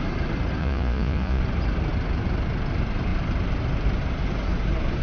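Alexander Dennis Enviro 400 hybrid double-decker bus with its diesel engine running as it pulls away from the stop, a steady low rumble. A short hiss of air comes right at the start.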